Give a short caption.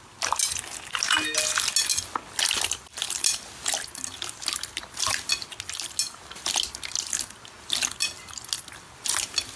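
Clear slime with a crisp outer skin and foam beads mixed in, squeezed and pressed by hand.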